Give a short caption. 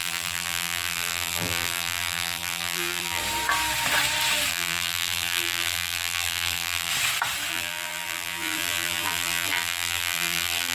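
Diced chicken frying in oil with chopped onion and garlic in a nonstick frying pan: a steady sizzle as the raw meat cooks. A spatula stirs it, with many sharp clicks and short scrapes against the pan.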